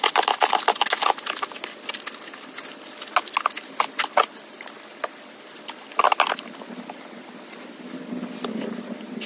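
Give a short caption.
Close-miked eating sounds: bites of crisp deep-fried battered pork (tangsuyuk) crunching and being chewed, and jjajangmyeon noodles slurped from chopsticks. They come as a string of small crackles and clicks.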